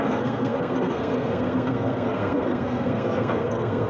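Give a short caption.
Shimabara Railway diesel railcar running along the line, heard from inside the car: a steady engine drone with the clickety-clack of the wheels over the rail joints.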